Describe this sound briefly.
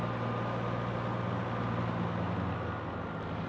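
Fiat 480 tractor's three-cylinder diesel engine running steadily under load, driving a wheat thresher through its PTO shaft.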